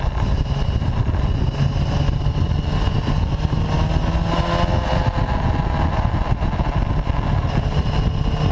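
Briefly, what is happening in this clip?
Sport motorcycle engine heard from a camera mounted on the bike.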